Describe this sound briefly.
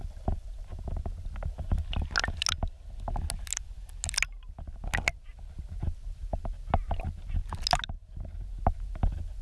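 Underwater sound picked up by a diving camera: a steady low rumble of water moving against the camera housing.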